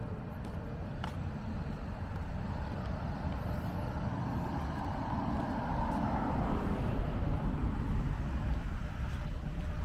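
A car drives past, its tyre and engine noise swelling about halfway through and fading again, over a steady low rumble.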